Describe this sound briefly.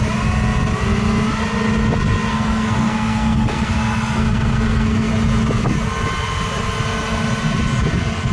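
Flatbed tow truck's engine running steadily with a constant low hum, powering the tilted bed and winch while a car is loaded onto it.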